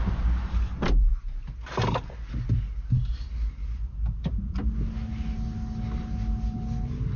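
Car door shutting with a heavy thud about a second in, cutting off the outside noise, followed by a few clicks and knocks in the cabin. Steady humming tones start about five seconds in.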